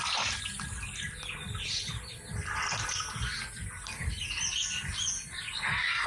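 Shallow water splashing and sloshing as someone wades through it, loudest at the start and again about five and a half seconds in. Birds chirp in the background.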